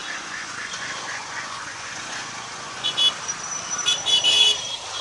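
A procession of motorcycles riding past, engines running, with several short, loud horn beeps in the second half.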